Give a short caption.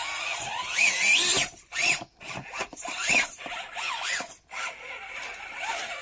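Micro RC rock crawler's small electric motor and geared drivetrain whining.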